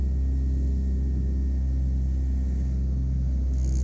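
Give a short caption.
A Douglas DC-3's twin radial piston engines heard from inside the cabin at climb power just after takeoff.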